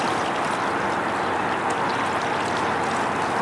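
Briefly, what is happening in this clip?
Tennessee River water flowing in a steady, even rush, with faint brief splashes now and then.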